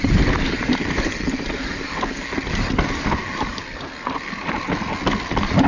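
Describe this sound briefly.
Mountain bike ridden fast down a steep dirt trail, heard close up: a constant rumble of tyres on dirt and roots, wind on the microphone, and frequent knocks and rattles from the bike as it hits bumps.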